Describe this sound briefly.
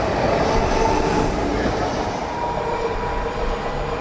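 Pesa Elf electric multiple unit passing along the platform.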